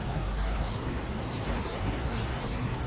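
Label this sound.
cricket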